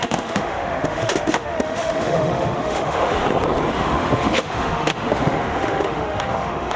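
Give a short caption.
Skateboard wheels rolling over concrete paving, a steady loud roar broken by frequent sharp clacks of the board.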